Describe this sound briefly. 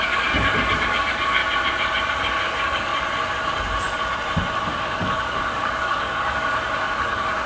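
Model diesel locomotives' onboard sound decoders playing a steady diesel engine sound through small speakers, with a few low knocks scattered through it.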